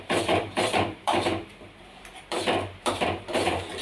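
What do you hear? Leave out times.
A spoon scraping thick paste out of a steel mixer jar and stirring it into gravy in a steel pan.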